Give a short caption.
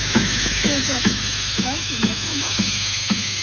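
Automatic corner-connector screw assembly machine running.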